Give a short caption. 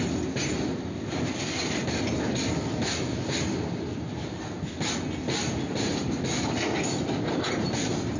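Railway oil tank wagons of a long freight train rolling past close by: a steady rumble, with the wheels clicking over rail joints in rapid clusters.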